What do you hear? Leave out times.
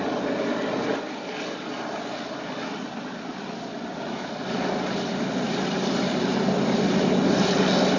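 Two GE ES44AC diesel-electric locomotives running under power as a freight train approaches, their engine drone growing steadily louder.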